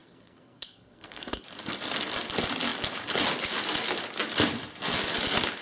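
Plastic poly mailer bag crinkling and rustling as it is handled and pulled open, after a single sharp click about a second in.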